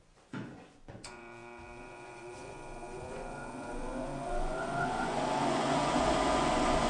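High-efficiency gas furnace's draft inducer motor starting on a call for heat: a click about a second in, then a whine that rises in pitch as the blower spins up, settling into a steady rush of air with a low hum. This is the first step of the furnace's start-up sequence, before the pressure switches close and the hot surface igniter heats.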